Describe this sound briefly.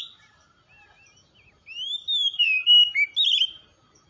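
Oriental magpie-robin singing.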